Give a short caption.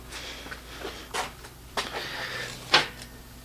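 Scattered clicks and knocks of tools and parts being handled and set down.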